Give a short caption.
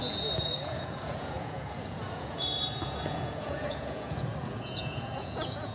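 Indoor volleyball play in a large hall: constant chatter of players and spectators, with the thuds of volleyballs being bounced and struck throughout.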